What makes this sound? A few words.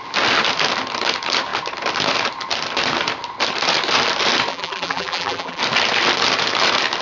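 plastic bag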